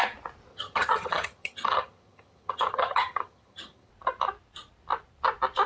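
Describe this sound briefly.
Pet ring-necked parakeet chattering quietly to itself: quick runs of clicky, mumbled syllables in short bursts with brief pauses. This is the muttering talk it makes when something outside catches its attention.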